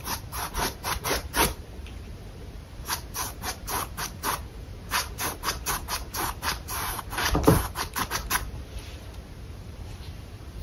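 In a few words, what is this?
paintbrush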